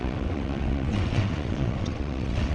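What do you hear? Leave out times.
Inside a 2005 Alstom-built R160A New York subway car running between stations: a steady, loud low rumble of wheels and running gear, with occasional clacks over the rail.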